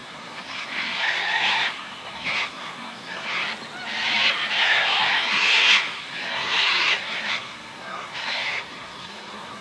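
Harsh bird calls in a series of about six uneven bursts. The longest and loudest comes about four to six seconds in.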